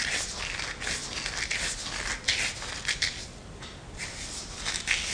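Ajwain (carom seeds) crushed by rubbing them between the palms: dry, irregular rustles and short crackles.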